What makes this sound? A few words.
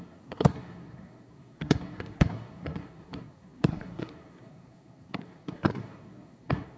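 fireworks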